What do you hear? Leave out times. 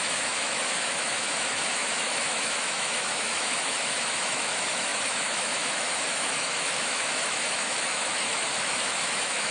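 Water rushing steadily over a small weir waterfall close by, a loud even rush.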